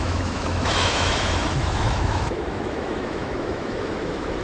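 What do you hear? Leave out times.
Kern River water running steadily as an even rush of noise.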